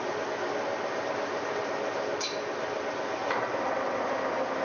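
Milling machine running steadily with a boring bar cutting a bore through a lathe drive mount, with a faint steady whine under the noise. Two short sharp metallic clicks come near the middle.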